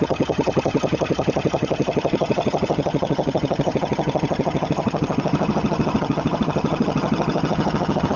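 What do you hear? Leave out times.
AWO Simson 425 Touren's 250 cc single-cylinder four-stroke engine, out of its frame on a stand, running at a steady idle with an even, rapid firing beat.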